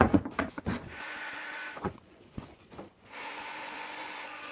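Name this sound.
hot air gun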